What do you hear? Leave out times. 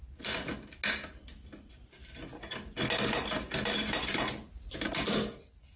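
Hands fitting the plastic blade guard onto a Parkside PMTS 180 A1 metal cut-off saw: scattered clicks and knocks of plastic and metal parts.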